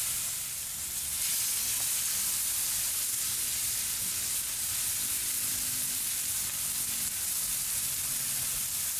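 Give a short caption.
Butter and food sizzling steadily on a hot cast-iron grill sear plate, a searing sizzle.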